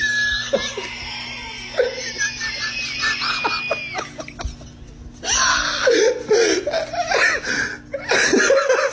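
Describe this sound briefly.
Loud laughter in quick repeated bursts, breaking later into high-pitched squealing laughs.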